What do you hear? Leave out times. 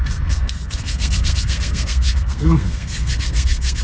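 Hands rubbed and brushed briskly together, brushing off toastie crumbs.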